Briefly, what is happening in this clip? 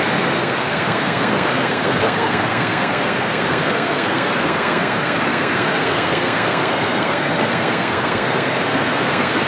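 Steady, loud rush of water cascading over rocks at a jungle waterfall.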